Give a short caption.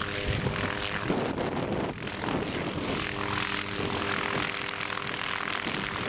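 Hughes/MD 500 helicopter in flight close by.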